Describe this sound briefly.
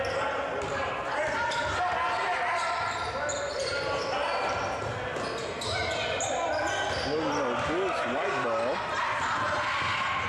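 Basketball game sounds in a large gym: a ball bouncing repeatedly on the hardwood floor amid players' and spectators' voices, with sharp impacts throughout.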